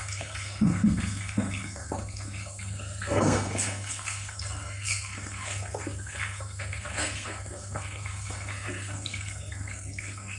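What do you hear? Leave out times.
Chicken pieces deep-frying in a pot of hot oil, sizzling and bubbling steadily.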